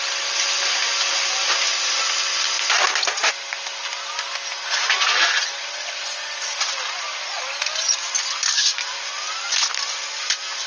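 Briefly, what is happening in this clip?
Warehouse loading noise: a steady mechanical hum under scattered knocks, clanks and scrapes of pallets and cartons being moved.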